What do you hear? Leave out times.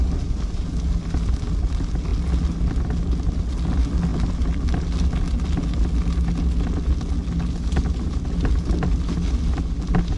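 Steady low rumble with wind noise on the microphone, a faint steady hum and scattered small clicks, as when travelling along outdoors.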